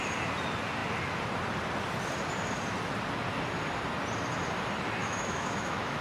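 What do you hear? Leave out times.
Steady hum of distant city traffic, with faint short high chirps of small birds scattered through it.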